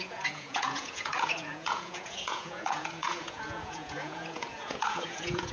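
Pickleball paddles hitting the hard plastic ball back and forth in a rally: a string of faint, sharp pops, several in quick succession through the middle.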